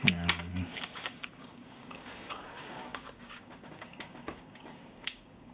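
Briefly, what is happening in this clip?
Close-miked eating sounds: a disposable spoon clicking and scraping in a plastic tub of rice porridge, with slurps and mouth sounds as the porridge is eaten.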